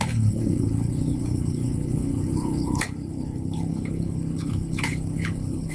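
Metal spoons clinking against ceramic plates now and then while people eat, a few sharp clicks over a steady low hum.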